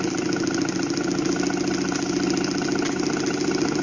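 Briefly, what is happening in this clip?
Sydney S. Bird model stationary steam engine running steadily under steam with an even mechanical hum.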